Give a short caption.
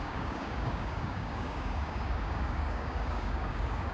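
Steady street traffic noise.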